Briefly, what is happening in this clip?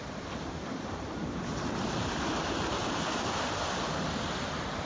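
Sea waves breaking and washing up a sandy beach, with wind buffeting the microphone.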